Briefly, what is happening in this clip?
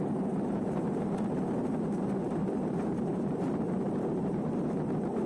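Airbus A320 engines at takeoff thrust heard from inside the cabin: a loud, steady roar during the takeoff roll and liftoff.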